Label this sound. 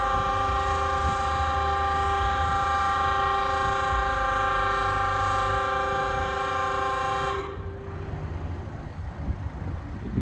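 foghorn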